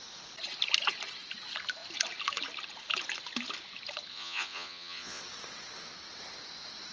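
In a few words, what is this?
water pouring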